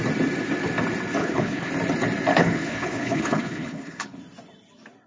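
Electric shredder, a motor driving spiral twin-shaft cutters, running while chopping neem leaves and branches, with a few sharp cracks. About three and a half seconds in it is switched off and runs down to quiet.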